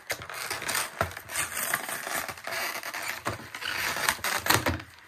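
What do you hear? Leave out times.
A cardboard card box being torn open and pulled apart by hand: irregular tearing, rustling and scraping of cardboard and paper, with sharp clicks and knocks throughout.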